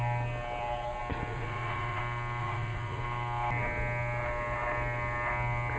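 Electric dog-grooming clippers running with a steady buzz as they shave a dog's coat, the tone shifting slightly now and then as the blade works through the fur.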